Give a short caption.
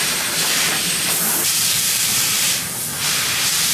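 Mazak Optiplex 3015 fiber laser cutting 0.8 mm stainless steel with nitrogen assist gas: a loud, steady hiss of the gas jet at the cutting head, over a faint low hum.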